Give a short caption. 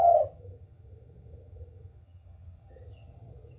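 Spotted dove (tekukur) cooing.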